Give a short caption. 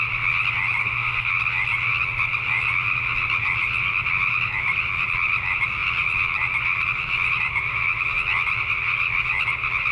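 A dense chorus of Pacific tree frogs (Pacific chorus frogs) calling, many voices overlapping into a continuous, unbroken sound.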